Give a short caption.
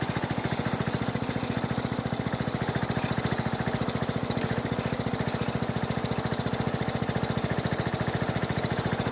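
Craftsman garden tractor's engine running steadily at a constant speed as the tractor drives, heard close up from the hood, with a fast even firing pulse.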